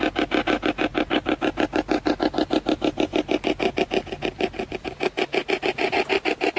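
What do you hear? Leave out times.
Ghost-hunting spirit box sweeping through radio frequencies.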